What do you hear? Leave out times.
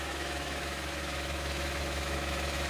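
A steady engine running at idle, a low even hum.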